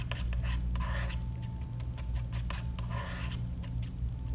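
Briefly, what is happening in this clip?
Metal palette knife scraping and smearing thick oil paint on a painting board in short, irregular strokes, over a steady low hum.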